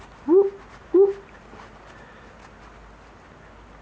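A dog giving three short, pitched yips about half a second apart, each bending upward in pitch.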